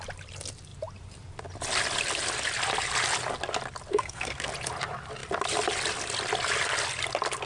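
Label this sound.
running water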